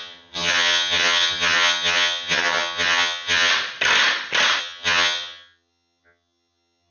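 Ratchet wrench tightening the rear axle nut on a single-sided swingarm: about a dozen ratcheting strokes at roughly two a second, stopping about five seconds in.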